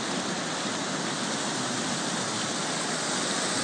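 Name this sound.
ocean surf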